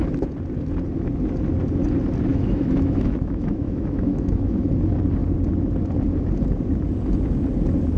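Wind buffeting the microphone of a handlebar-mounted action camera on a road bike at racing speed: a loud, steady low rumble, mixed with road noise from the tyres.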